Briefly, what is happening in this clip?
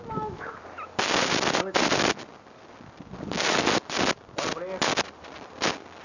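Pop-up tent's nylon fabric and spring frame crackling and rustling as it is handled and bent for folding, in quick irregular clusters of sharp crackles with brief gaps between them.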